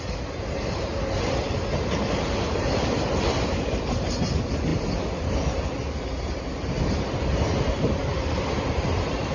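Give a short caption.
Empty autorack freight cars rolling past close by, with a steady rumble and clatter of steel wheels on the rails.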